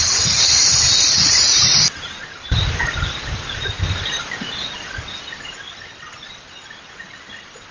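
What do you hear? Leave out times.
A steady, high-pitched chorus of insects calling in a hill forest.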